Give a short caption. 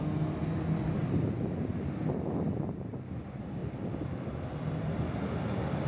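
Busy road traffic at a junction: a large diesel tour bus and motorcycles pass, their engine notes rising and falling over a steady traffic noise.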